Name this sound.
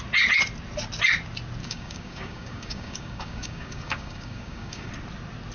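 dog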